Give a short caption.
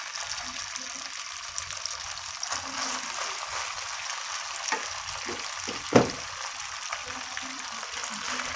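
Cooked glutinous rice sizzling in a hot, oily wok while metal spoons stir and scrape it, with a steady frying hiss and scattered clinks of spoon on pan.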